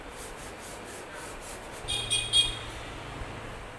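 A crayon rubbed back and forth on paper, colouring in a large area with quick scratchy strokes, about four or five a second. About halfway through, a brief higher-pitched tone with a low hum beneath it cuts in and is the loudest moment.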